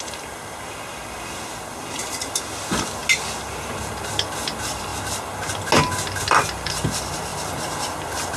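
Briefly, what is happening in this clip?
Handling noise at a decade resistance box's switch panel while its contacts are cleaned.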